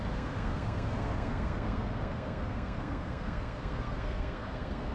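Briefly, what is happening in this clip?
City street ambience.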